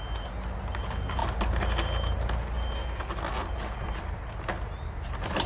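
Foam RC plane wing being fitted onto the fuselage: light rustling and clicks of foam and plastic being handled, with a sharper knock about five and a half seconds in. A steady low rumble runs underneath, and a few faint short high beeps sound in the first half.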